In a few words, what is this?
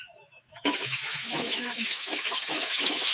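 frying food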